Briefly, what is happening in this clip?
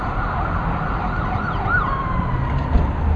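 Emergency vehicle siren holding a high steady tone.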